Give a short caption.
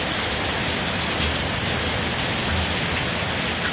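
Steady rain falling, with low thunder rumbling in several times.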